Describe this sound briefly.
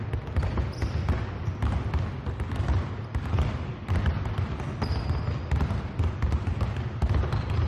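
Several basketballs dribbled at once on a hardwood gym floor: a dense, continuous patter of overlapping bounces from players working two and three balls each in a passing drill.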